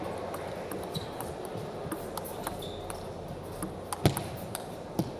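Sharp, scattered clicks of a table tennis ball bouncing on the table and striking the bat, the loudest two about a second apart near the end, over a steady murmur of the arena crowd.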